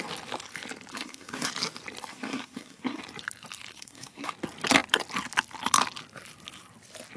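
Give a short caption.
Close-miked crunching and chewing of a crispy fried chicken drumstick's batter: dense crackles from bites and chewing.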